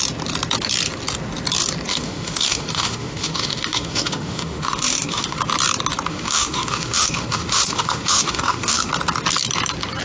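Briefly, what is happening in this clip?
Hand ratchet wrench clicking in short runs as it is swung back and forth, backing a stuck nut off a loose exhaust manifold stud held by two nuts jammed together.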